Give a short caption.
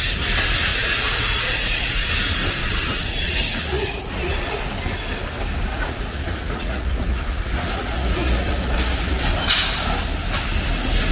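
Covered hopper cars of a BNSF grain train rolling past, with steady wheel squeal, a low rumble and an occasional sharp clunk from the wheels.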